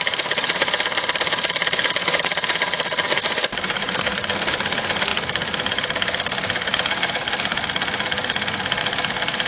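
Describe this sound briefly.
Mamod MM2 model steam engine's single oscillating cylinder running with a rapid, steady beat of exhausting steam. The owner blames its poor running on priming: too much water in the boiler, carrying water into the cylinder.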